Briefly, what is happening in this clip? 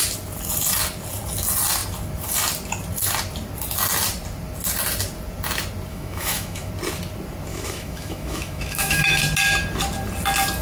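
Close-up chewing and crunching of dried okra pods: a run of small crisp crunches.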